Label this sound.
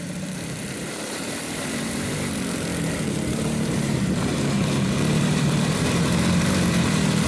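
model airplane engine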